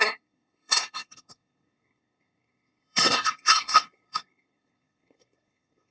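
Loose steel parts clinking and clanking as they are handled and set down on the steel bed of a hydraulic press: a few single knocks, then a quick run of several louder clanks about three seconds in.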